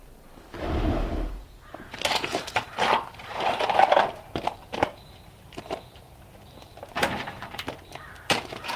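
A shovel digging into dirt and gravel, making repeated short scraping and crunching strikes in irregular bursts.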